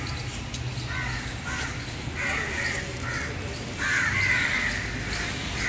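Crows cawing again and again at irregular intervals, over a low steady rumble.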